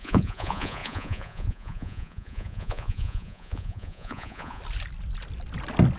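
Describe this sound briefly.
Canoe paddling with a wooden single-blade paddle: repeated strokes dipping and pulling through the water.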